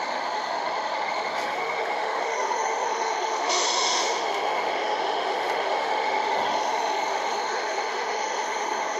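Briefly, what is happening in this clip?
Simulated truck diesel engine running steadily from the Tamiya multi-function sound units in RC Scania and Mercedes model trucks, played through their small speakers.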